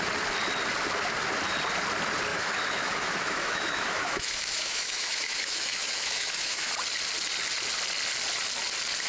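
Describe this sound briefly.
Shrimp deep-frying in oil in a wok over a wood fire: a loud, steady sizzle.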